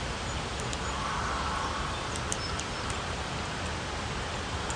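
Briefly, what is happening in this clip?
Steady outdoor background hiss, with faint short high-pitched bird chirps and ticks scattered through it.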